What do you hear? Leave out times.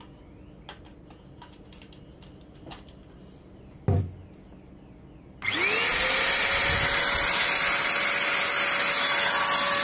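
Small plastic clicks and knocks as the parts of a Total electric paint sprayer gun are handled and fitted.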